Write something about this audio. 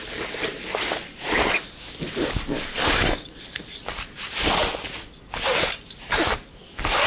fabric rustling and sliding
me sliding a pair of lock-jaw pliers on some jeans in an attempt to try and get that zipper-like unholstering sound.
rustling, foley, fabric, movement, clothes, jeans, sliding